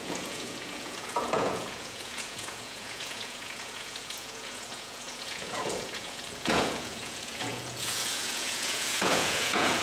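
A few metal clanks from the pasta pot as the rigatoni is lifted out. About two-thirds of the way through, the wet, undrained pasta goes into the hot pan of pancetta and a loud, steady sizzle starts, with a few more knocks over it.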